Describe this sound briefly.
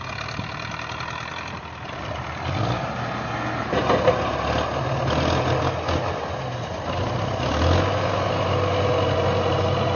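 Belarus tractor's diesel engine running and revving up and down as it works its front hydraulic loader, scooping and lifting a bucket of straw chaff.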